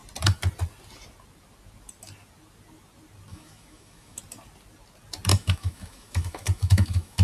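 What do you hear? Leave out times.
Typing on a computer keyboard in several short bursts of quick key clicks, with pauses between the bursts.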